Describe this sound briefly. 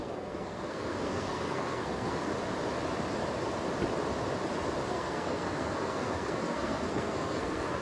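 Steady rush of a river's flowing water.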